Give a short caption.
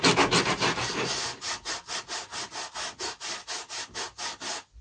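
Hand sanding block rubbed back and forth on balsa wood in quick, rhythmic strokes, sanding the hatch flush.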